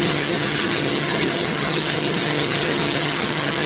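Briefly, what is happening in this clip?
Garlic, ginger and spring onion stalks sizzling steadily in hot oil in a stainless steel wok, sautéed until fragrant, with a silicone spatula stirring and scraping lightly against the pan now and then.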